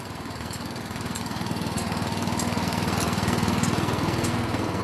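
Small petrol-engined narrow-gauge shunting locomotive running past at low speed, its engine chugging steadily and growing louder, then easing as it goes by. Light regular clicks sound over the engine.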